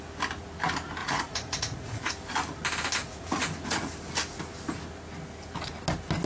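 Scattered light clicks and taps of a plastic tablet being handled and shifted on a workbench, with a couple of louder knocks about six seconds in.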